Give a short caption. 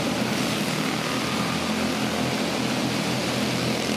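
A pack of quarter midget race cars running at speed around an indoor track, their small single-cylinder engines blending into one steady, unbroken buzzing drone.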